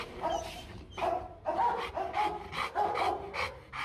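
Rottweiler panting hard in quick short breaths, about four a second, with short whines and half-barks voiced among them.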